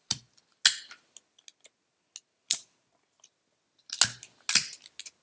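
Clear sticky tape being pulled off and torn for taping paper pieces on, with paper handling, in a series of short sharp bursts that come in two clusters, about half a second in and near the end.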